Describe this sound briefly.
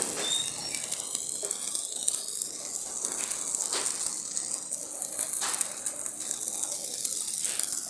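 Stick (manual arc) welding of iron sheet: the arc crackles and hisses steadily, with a few sharper pops.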